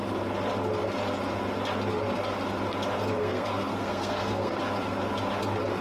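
Metal shaping machine running: a steady motor hum with a regular knock from the ram's stroke about once a second as the tool cleans up a small part held in the vise.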